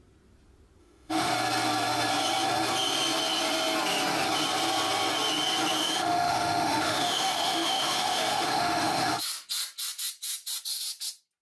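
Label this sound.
power tool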